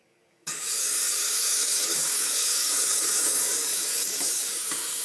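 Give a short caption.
Enrich Fogger 6 bed-bug sprayer spraying.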